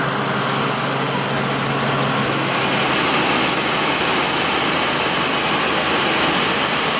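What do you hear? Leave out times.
Robinson R44 Raven I helicopter's six-cylinder Lycoming piston engine and rotors running, heard from inside the cabin: a steady rushing noise under an even hum.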